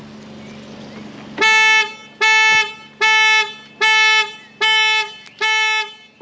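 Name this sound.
car alarm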